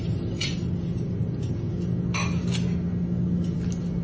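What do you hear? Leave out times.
A knife filleting small fish on a plastic cutting board: a few short taps and scrapes of the blade against the board, over a steady low hum.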